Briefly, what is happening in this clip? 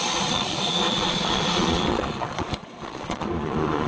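Wind rushing and road rumble picked up by a handlebar-mounted camera on a road bike riding in a racing bunch, a steady noisy roar with rattling vibration.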